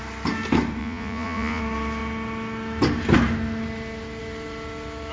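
Linuo C3 concrete mixer-pump running with a steady hum, broken by pairs of sharp knocks that come about every two and a half seconds, three times.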